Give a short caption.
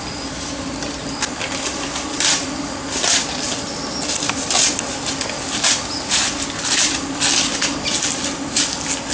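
Footsteps crunching through dry leaves, twigs and forest undergrowth.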